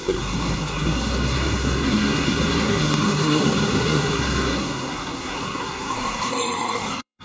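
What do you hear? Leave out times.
A garbage truck's engine revs up and back down.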